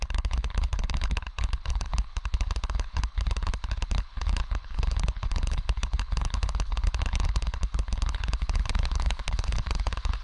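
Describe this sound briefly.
Mountain bike rattling and clattering over rough forest singletrack on a fast downhill, with dense crackling knocks from the bike and heavy wind rumble on the bike-mounted camera's microphone. The noise is loud and nearly constant.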